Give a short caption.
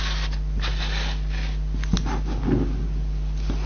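Wooden puzzle pieces being handled: scattered light clicks, taps and rustles.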